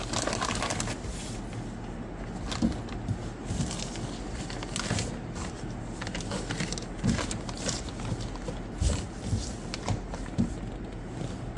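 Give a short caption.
Thin plastic template film crinkling and rustling as it is handled and pressed onto a truck's wet rear window, with scattered light clicks and knocks.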